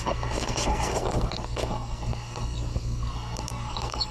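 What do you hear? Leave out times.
Newly hatched chicken chicks peeping: short, high cheeps scattered through, mixed with light clicks and scratches, over a low steady hum.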